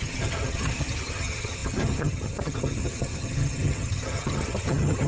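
Mountain bike rolling down a rough dirt and root singletrack: tyre noise with irregular knocks and rattles from the bike jolting over bumps, and heavier thumps near the end.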